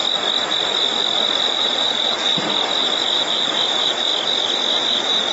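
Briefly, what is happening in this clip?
Insects trilling steadily at a high pitch, a fast, even pulse that keeps up without a break.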